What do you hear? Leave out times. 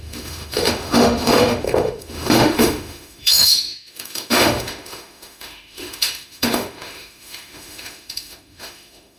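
A blade cutting and tearing through a tape-wrapped cardboard parcel: irregular bursts of scraping and ripping.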